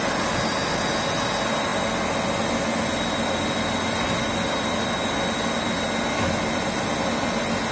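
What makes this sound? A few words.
milling machine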